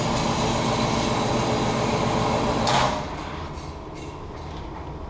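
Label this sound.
pistol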